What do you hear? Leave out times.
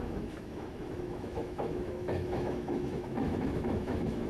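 Running sound inside a Kintetsu 6600 series field-chopper-controlled electric train as it picks up speed.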